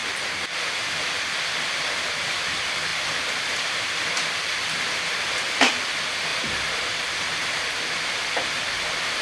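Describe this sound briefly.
Hammer driving nails into wooden wall-cladding boards.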